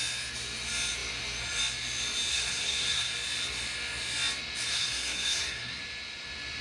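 Bench grinder running with a Scotch-Brite wheel, the cast aluminum hammer handle pressed against it in passes: a steady motor hum under a rasping rub that swells and eases as the metal is pushed on and drawn back, dropping off briefly about four and a half seconds in. It is the abrasive wheel smoothing out light dents and scratches in the aluminum.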